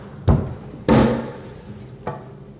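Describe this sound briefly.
Wooden slats being pushed by hand and snapped onto Lamello Tenso connectors on a wall: more than a dozen sharp knocks, irregularly spaced, each ringing briefly.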